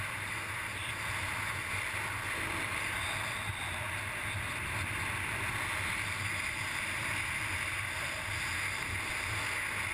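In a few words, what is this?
wind noise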